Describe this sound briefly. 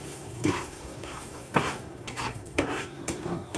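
Egg bhurji scrambling in a frying pan: beaten eggs sizzling over fried onion and tomato while a steel spatula stirs and scrapes the pan, with frequent short scraping and tapping strokes over the steady sizzle.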